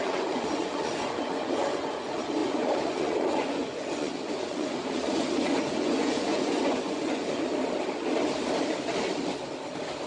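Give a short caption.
Passenger train car running at about 77 km/h, heard from the rear end of the last car: a steady rumble and rattle of wheels on the rails. A few brief sharp clicks come through.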